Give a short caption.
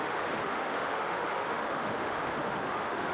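Mountain stream rushing over rocks and small cascades: a steady, even sound of running water.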